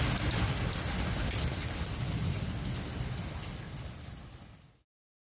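Thunderstorm rain falling on a hard wet surface as a steady hiss, with scattered sharp drops ticking. It fades gradually and stops about four and a half seconds in.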